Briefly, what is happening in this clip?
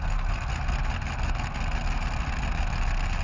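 Twin Rolls-Royce Griffon V12 aero engines of a heavy modified pulling tractor running loud. For much of the pull the engine note climbs steadily in pitch under load.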